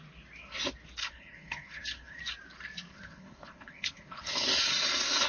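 Someone eating a meal: light clicks of a spoon or fork against a bowl, then a breathy hiss lasting about a second, near the end. Faint bird chirps can be heard behind it.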